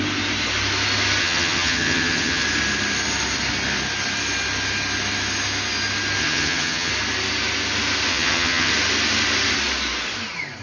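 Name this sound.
table saw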